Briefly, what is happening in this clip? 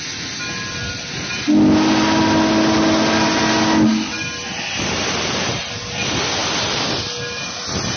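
Steam whistle of Frisco 1630, a 2-10-0 Decapod steam locomotive, blown as two long blasts, one short and one long, the grade-crossing signal pattern. Under it runs a loud steady hiss of steam venting from the open cylinder cocks.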